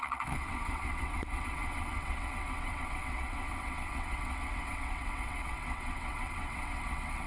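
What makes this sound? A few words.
motorcycle engine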